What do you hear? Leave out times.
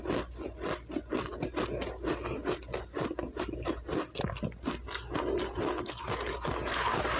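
A person biting and chewing mouthfuls of crushed refrozen ice, making dense, rapid crisp crunches.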